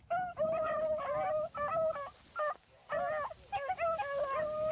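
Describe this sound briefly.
Beagles baying, the repeated voice of hounds running a rabbit's scent line.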